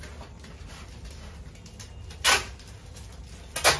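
Clear adhesive tape pulled off the roll in short rips: a longer rip about halfway through, then two quick ones near the end, over a low steady hum.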